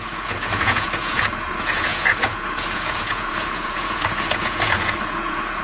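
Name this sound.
plastic bag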